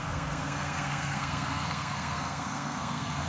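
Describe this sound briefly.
Kubota DC-70 rice combine harvester working through the crop, its engine and machinery giving a steady, low drone under a hiss.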